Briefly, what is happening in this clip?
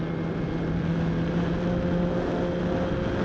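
Electric motor and propeller of a Slow Stick RC plane running at a steady hum in flight, heard from a camera on the airframe, with a rush of air over the microphone. The hum dips briefly a couple of times.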